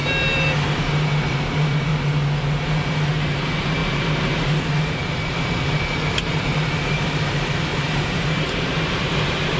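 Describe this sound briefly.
Steady rush of airflow around an LET L-13 Blaník glider in unpowered flight, with a constant low hum through it.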